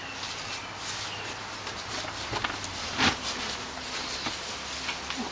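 Outdoor background hiss broken by a few short knocks, the loudest just before three and a half seconds in.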